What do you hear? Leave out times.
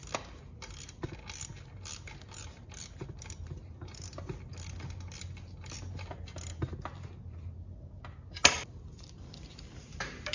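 Socket ratchet clicking in short runs as engine-guard bolts are tightened with a 12 mm socket, with scattered clicks and knocks of the tool on metal and one sharp, loudest knock late on.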